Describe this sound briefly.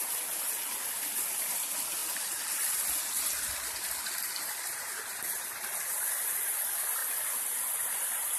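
Small rocky mountain stream running over stones and little cascades.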